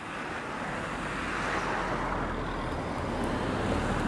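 A car approaching on the road, its tyre and road noise growing steadily louder.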